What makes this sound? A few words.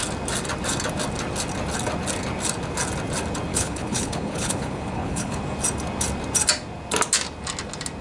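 ratchet wrench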